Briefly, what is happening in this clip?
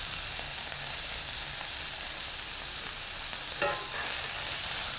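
Food sizzling in a hot frying pan while being stirred.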